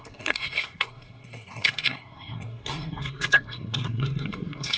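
Bicycle clattering and clicking as it rolls over a rough, rutted dirt track, in irregular metallic rattles. A low steady hum comes in about halfway through.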